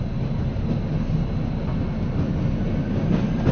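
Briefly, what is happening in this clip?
Vienna U-Bahn train running, heard from inside the car: a steady low rumble.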